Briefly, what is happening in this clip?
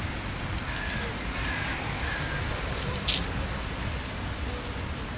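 Outdoor city ambience: a steady low rumble of distant traffic and wind on the microphone.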